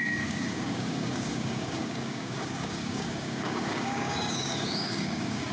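Outdoor ambience: a steady low rumble, with one short falling squeak just after the start and a few brief high chirps about three and a half to four and a half seconds in.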